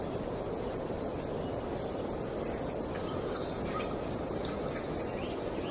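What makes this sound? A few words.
outdoor ambience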